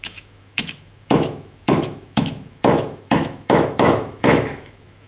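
A screwdriver tip stabbed repeatedly through the unrolled electrode sheet of an 18650 lithium-ion cell onto the mat and table beneath, a puncture test for whether the cell will catch fire. About ten sharp knocks come at roughly two a second, starting about a second in.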